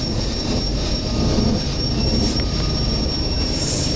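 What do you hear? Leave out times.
Canister vacuum cleaner switched on.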